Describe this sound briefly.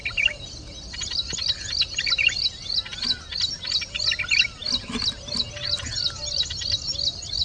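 Birds chirping.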